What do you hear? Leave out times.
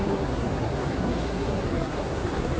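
Rough ocean surf rushing: a loud, steady wash of breaking whitewater with no let-up.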